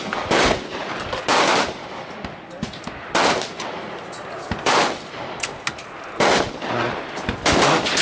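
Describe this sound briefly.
Gunfire at an outdoor shooting range: about a dozen rifle shots at uneven intervals, each with a short echo.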